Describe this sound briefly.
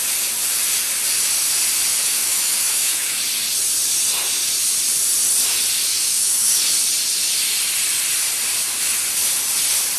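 Airbrush spraying paint: a steady hiss of air and paint from the nozzle.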